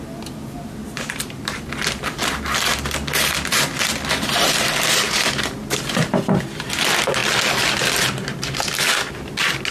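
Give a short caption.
Black plastic mailer bag crinkling and tearing as it is pulled open by hand.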